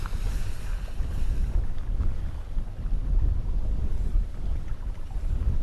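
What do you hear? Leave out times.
Wind buffeting the microphone on an open yacht deck: a loud, uneven low rumble that rises and falls throughout.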